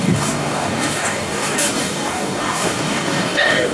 Husavik, Iceland grocery store
shopping in Kasko grocery store in Husavik, Iceland